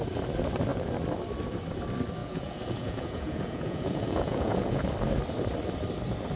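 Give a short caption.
EMD GR12W diesel-electric locomotive running as it rolls slowly along rusty yard rails.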